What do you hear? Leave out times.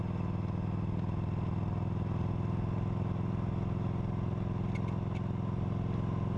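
2008 Harley-Davidson Night Rod Special's 1250 cc Revolution V-twin running under way, heard close up from the rear footpeg.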